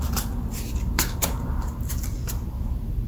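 A tarot deck being shuffled by hand: a quick flurry of card clicks at the start, then scattered single clicks as the cards are worked. A short sound with a thin high tone near the end.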